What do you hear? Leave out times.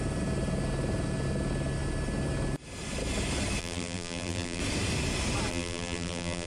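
Airbus H125 single-turbine helicopter heard from inside the cockpit during a low approach to a snow landing, its turbine and rotors running with a loud, steady drone and a thin high whine.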